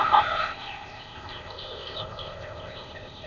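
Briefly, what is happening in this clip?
Gamefowl roosters crowing.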